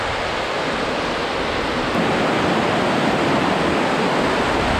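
A steady rushing noise with no distinct events, a little louder from about two seconds in.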